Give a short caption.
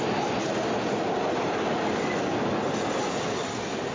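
Loaded freight train's autorack cars rolling past close by: a steady loud rumble of steel wheels on rail with clickety-clack over the joints.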